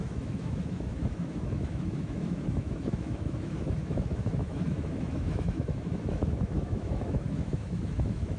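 Steam-hauled passenger train running along the track, heard from an open carriage window: a steady rumble of wheels on rail with scattered clicks, and wind buffeting the microphone.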